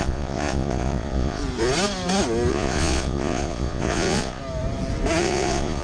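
Small motocross bike's engine revving hard, its pitch climbing and dropping again and again with the throttle and gear changes. Wind buffets the helmet-mounted microphone.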